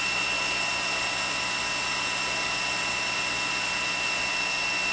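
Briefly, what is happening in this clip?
Fadal CNC milling machine's spindle and small end mill cutting a profile pass: a steady high whine over an even hiss.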